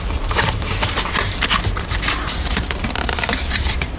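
Cardboard and paper rustling and scraping as a phone box's inner tray and a white paper insert are handled, with scattered small clicks and one sharper tap about one and a half seconds in.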